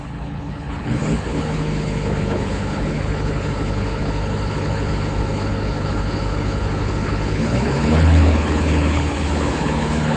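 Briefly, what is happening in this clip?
Magni RTH5-23 rotating telehandler's diesel engine running.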